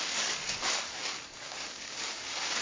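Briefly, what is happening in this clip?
Rustling of a hockey jersey and its packaging as it is handled, unfolded and lifted up, in a series of irregular rustles.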